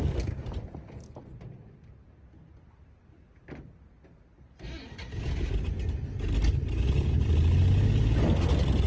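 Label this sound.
truck engine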